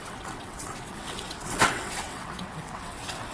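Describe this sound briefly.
Loaded wheeled cart rolling over concrete pavement, its wheels and frame giving off irregular clicks and knocks, with footsteps.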